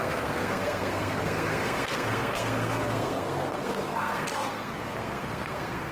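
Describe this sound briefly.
Skateboard clacking on a concrete sidewalk a few times over steady street noise.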